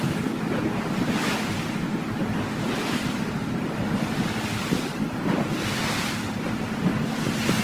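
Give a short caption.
A moving boat's engine drones steadily under rushing water.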